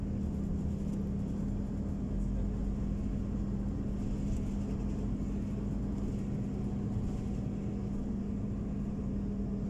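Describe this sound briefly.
Scania OmniCity city bus in motion, heard from inside the passenger cabin: a steady engine and drivetrain drone over a low rumble.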